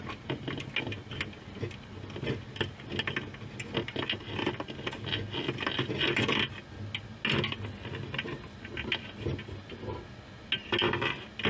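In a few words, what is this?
underwater crackling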